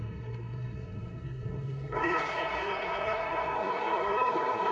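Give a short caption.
Air horn of a Norfolk Southern freight locomotive sounding the grade-crossing signal.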